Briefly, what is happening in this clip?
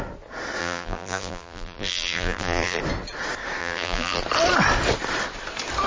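A person breathing hard in ragged gasps.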